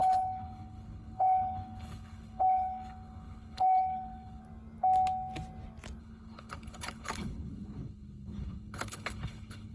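A 2014 Chevrolet Impala's warning chime dings five times, about a second apart, as the ignition is switched on. Near the end the starter cranks weakly on a jump box and the engine doesn't catch.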